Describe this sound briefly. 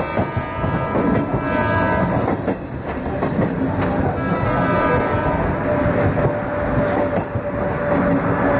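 BHEL-built EMU suburban train running past at close range, its wheels clattering over the rail joints in a stream of sharp clicks.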